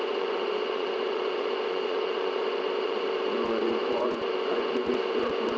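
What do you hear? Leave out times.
Steady electrical hum and hiss from the recording setup.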